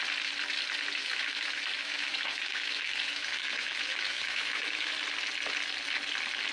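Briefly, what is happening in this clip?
Fish pieces frying in a wok of bubbling oil.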